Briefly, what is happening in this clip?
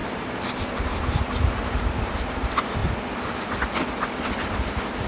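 Paper rustling and rubbing as fingers press a paper label sticker onto a notebook page and smooth it flat, with soft thumps of hands on the notebook and table.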